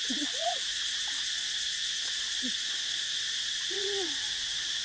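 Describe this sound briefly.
Steady insect chorus, strongest in a high band, with frogs giving short calls scattered throughout.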